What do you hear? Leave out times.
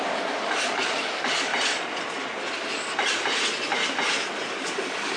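A long rake of freight hopper wagons rolls past with a steady rumble. The wheels clack over the rail joints in repeated clusters of clicks.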